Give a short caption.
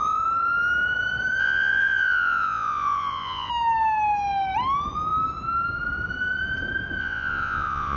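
Emergency vehicle sirens.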